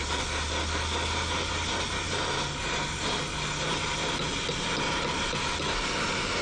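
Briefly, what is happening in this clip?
Brazing torch flame hissing steadily while a copper suction line is heated and brazed onto a replacement mini-split compressor, with a steady machinery hum underneath.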